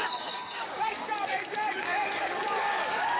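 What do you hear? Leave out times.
Many overlapping voices of coaches and spectators shouting and calling out across an arena.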